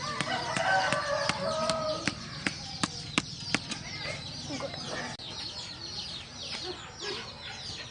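Chicks peeping continuously, a busy chorus of short, high, falling chirps. Sharp taps and clicks are scattered through it.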